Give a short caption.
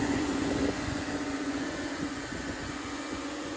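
Subaru Crosstrek's flat-four engine idling, a steady low hum heard inside the cabin.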